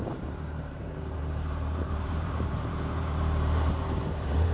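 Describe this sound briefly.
1997 Bobcat 763 skid steer's Kubota four-cylinder diesel engine running steadily as the machine drives and turns.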